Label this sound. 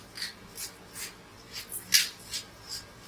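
pepper grinder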